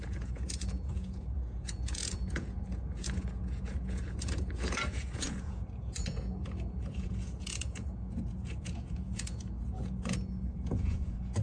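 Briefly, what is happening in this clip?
Hand tools clinking and scraping against metal engine parts: irregular sharp clicks and taps.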